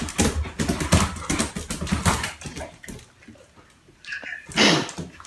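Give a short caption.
A dog's claws rapidly clicking and scrabbling on a tile floor as it spins in circles.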